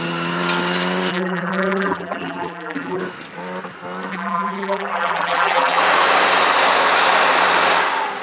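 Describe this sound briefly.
Rally cars driven hard on a gravel stage, one after another. Their engines rev up and down through gear changes.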